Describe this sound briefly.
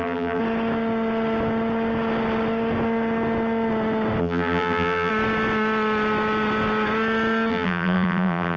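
The electric motor and propeller of an Art-Tech Wild Hawk RC plane whining at a steady pitch, picked up by the onboard camera with loud wind rush.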